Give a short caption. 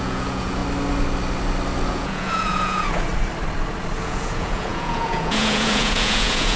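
Diesel engines of a Jungby L11 wheel loader and a tractor running while the loader works a heap of milled asphalt, as a steady engine hum with long stretches of rushing noise.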